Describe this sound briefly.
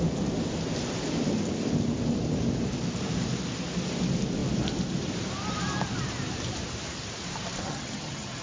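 Heavy rain falling steadily on wet paving and the sea.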